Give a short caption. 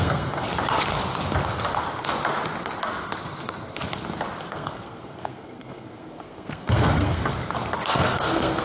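Table tennis rally: the plastic ball clicking off the bats and the table in quick runs, with brief high shoe squeaks on the hall floor.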